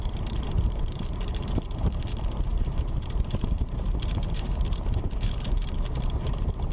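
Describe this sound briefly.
Porsche 911's flat-six engine heard from inside the cabin, running over loud tyre and wind noise.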